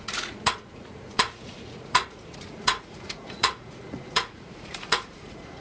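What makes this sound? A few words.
metronome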